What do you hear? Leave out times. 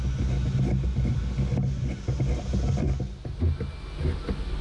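A flathead screwdriver tightening a stainless worm-drive hose clamp on a bilge hose, giving small irregular clicks and scrapes over a steady low hum.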